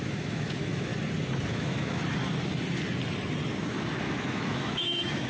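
Steady road traffic noise from motorcycles and cars passing, with a short high-pitched sound about four and a half seconds in.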